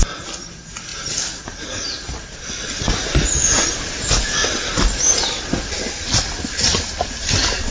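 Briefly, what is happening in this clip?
Hiking footsteps on a forest trail: boots crunching on leaf litter, twigs and loose stones in an irregular walking rhythm.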